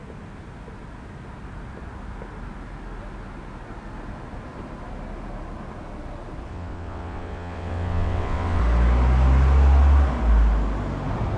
Berlin: Vermessungspunkt Friedelstraße / Maybachufer - Klangvermessung Kreuzkölln ::: 08.09.2010 ::: 02:08
8 September 2010, 02:08